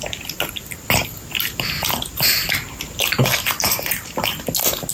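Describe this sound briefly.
Pug chewing and biting small pieces of fresh fruit: a string of quiet, sharp chewing clicks.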